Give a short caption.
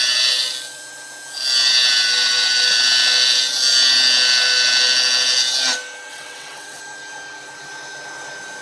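CNC spindle running a small 0.8-module involute gear cutter with a steady high whine, broken by four loud ringing cutting passes as the cutter cuts teeth into a brass gear blank.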